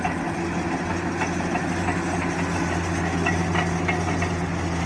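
Caterpillar D9T bulldozer's diesel engine running steadily while the blade pushes dirt, with faint scattered clicks.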